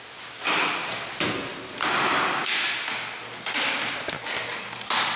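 A series of sharp knocks, about one or two a second at uneven spacing, each with a short ringing tail.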